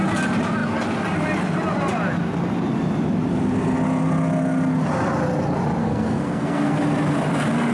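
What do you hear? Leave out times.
A pack of late model stock car V8 engines running together at caution pace, several engines overlapping in a steady drone.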